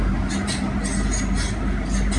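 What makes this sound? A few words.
ambience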